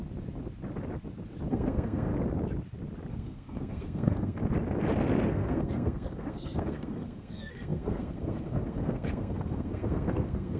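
Wind buffeting the microphone in uneven rumbling gusts, with footsteps and rustling through dry cut brush and debris.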